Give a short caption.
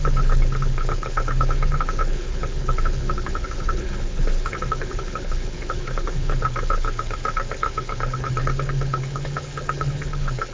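A 4x4 driving slowly over a rough track.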